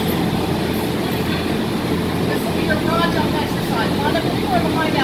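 Indistinct chatter of many people in a large hall, no single voice clear, over a steady low background rumble.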